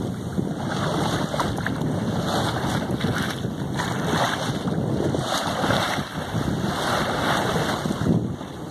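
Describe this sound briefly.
Wind buffeting the microphone over the rush and slosh of sea water along a boat's hull, rising and falling unevenly.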